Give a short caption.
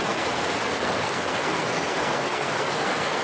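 Stream water rushing over mossy rocks, a steady, even rush of water that never lets up.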